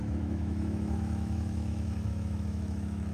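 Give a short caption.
ATV engine running hard under load as the quad churns through a deep, water-filled mud hole, with mud and water splashing off the tires.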